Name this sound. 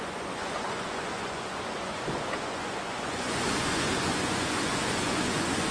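waterfall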